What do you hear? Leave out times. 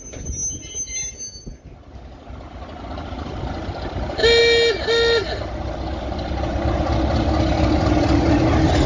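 A BR Class 33 diesel locomotive sounds two short horn blasts.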